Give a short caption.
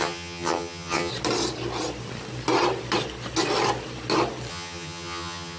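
Wooden spatula stirring and scraping thick meat-and-tomato spaghetti sauce in a non-stick pan.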